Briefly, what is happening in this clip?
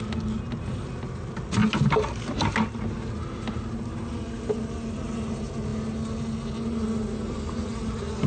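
Honey bees buzzing in a steady hum.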